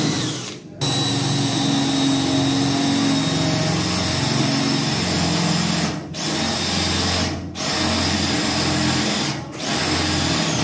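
Cordless drill boring a hole through the sheet-metal floor of an electrical panel board enclosure, the motor running steadily under load. It stops briefly about half a second in and pauses for a moment three more times before stopping at the end.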